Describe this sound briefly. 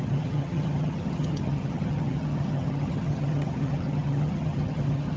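Steady low mechanical hum, like a fan or air-handling unit running.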